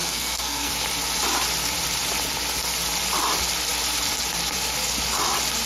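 Diced vegetables sizzling in butter in a large stainless steel pot while uncooked rice is poured in on top, with a couple of light clicks.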